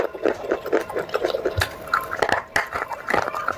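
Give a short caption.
Close-miked chewing of pieces of wet clay pot: a rapid, uneven run of small crunches, crackles and wet mouth clicks, with a few sharper bites.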